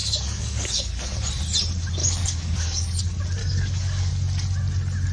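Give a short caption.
Dry leaf litter crackling and rustling in a quick irregular series of crisp crackles as a macaque walks and forages over it, over a steady low rumble.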